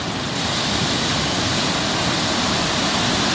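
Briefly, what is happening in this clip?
Sea surf breaking and washing over rocks along the shore.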